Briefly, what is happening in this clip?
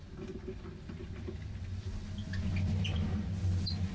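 Small objects handled at a workbench.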